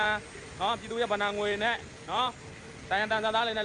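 A man talking in short phrases with brief pauses, over a steady faint background hiss.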